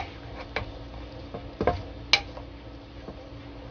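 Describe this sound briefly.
A spatula stirring chunks of sausage, bread and apple in a ceramic slow-cooker crock, with scattered short knocks and scrapes against the crock's side. A steady low hum runs underneath.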